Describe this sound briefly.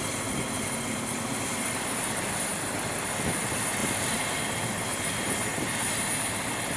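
MQ-8C Fire Scout unmanned helicopter running with its rotors turning: a steady turbine and rotor noise with a high whine held throughout.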